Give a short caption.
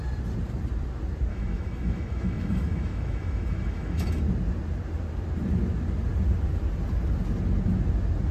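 Moving bus running on the road, a steady low engine and road rumble.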